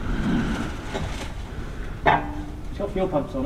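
Mostly quiet, with a man's voice speaking faintly and off-mic from a little past halfway through.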